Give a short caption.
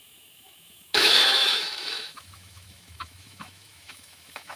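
Oil sizzling as onion masala fries in a non-stick kadhai, with a spatula scraping and tapping the pan.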